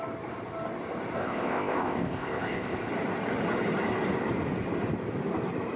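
Seibu 20000 series electric commuter train passing close by: a loud rush of wheels on rail with clacks over the rail joints. At the start a level-crossing bell rings twice a second, then it is drowned out as the train grows louder about one and a half seconds in.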